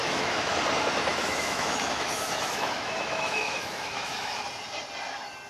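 Freight train rolling by: steel wheels clatter over the rail joints, with a faint wheel squeal briefly in the middle. The sound fades steadily over the second half.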